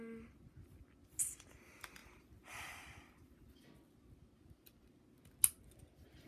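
Plastic harness buckle on a toy stroller clicking as it is fastened: a sharp click about a second in and a louder one near the end, with the straps rustling in between.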